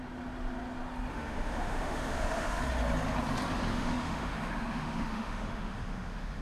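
A road vehicle passing by, its noise swelling to a peak about three seconds in and slowly fading, over a steady low rumble.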